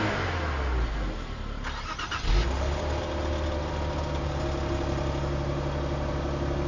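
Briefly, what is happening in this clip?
Car exhausts idling and being revved, one car after another.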